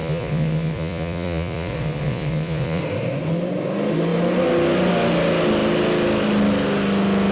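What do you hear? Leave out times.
Ford 347 stroker small-block V8 running on an engine dyno.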